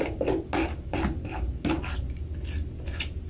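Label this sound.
spoon stirring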